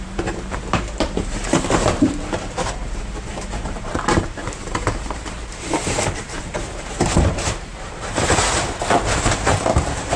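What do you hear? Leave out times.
Large cardboard box being opened by hand: packing tape cut and torn along the seams, and the cardboard flaps rustling and scraping, with scattered sharp taps and knocks.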